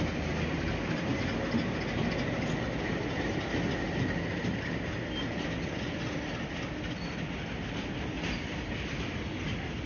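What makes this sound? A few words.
diesel train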